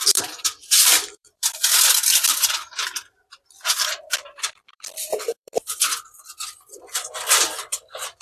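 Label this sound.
tape measure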